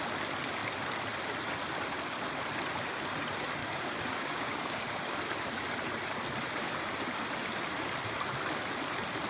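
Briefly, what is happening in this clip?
Small mountain creek running over rocks and riffles.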